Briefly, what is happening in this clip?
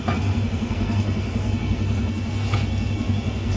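Garlic cloves sizzling faintly in oil in a nonstick frying pan, with a few light clicks as a plastic spatula touches the pan. Under it runs a steady low mechanical hum with a fast even pulse, like an idling motor.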